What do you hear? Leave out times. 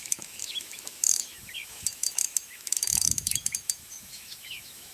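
Fishing reel being cranked in irregular bursts, its gears and ratchet clicking and whirring as line is wound in against a hooked bass.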